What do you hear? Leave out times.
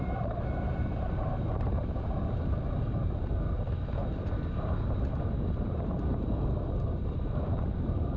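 Wind buffeting the microphone of a handlebar-mounted GoPro on a moving bicycle: a steady low rumble with scattered knocks from bumps in the road.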